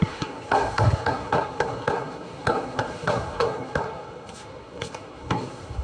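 Hand-pumped pressure sprayer being pumped up: a run of about a dozen short, squeaky clicks, roughly three a second with a brief pause midway, as pressure is built in the bottle. A couple of single knocks come before and after.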